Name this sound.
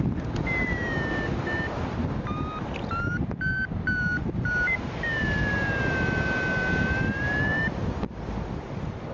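variometer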